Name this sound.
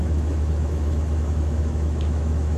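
hum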